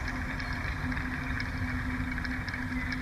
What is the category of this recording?
Soundscapes > Nature